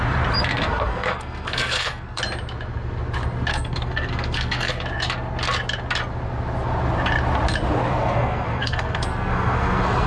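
Steel tow chains clinking and rattling against the metal wheel-lift as they are handled, a string of sharp metallic clinks, over the steady low hum of an idling truck engine.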